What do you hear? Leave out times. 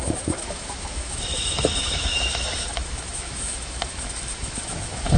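Scuba diver breathing through a regulator, heard underwater: a short hiss on each inhalation and a rumbling rush of exhaled bubbles, four breaths.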